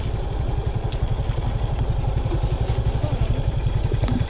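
Motorcycle engine running at low revs with a steady low firing beat, and a light click or two over it.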